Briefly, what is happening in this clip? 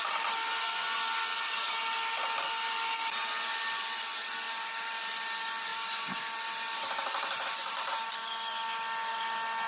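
Wooden mallet tapping notched wooden lattice slats together, with scattered wooden knocks over a steady hiss.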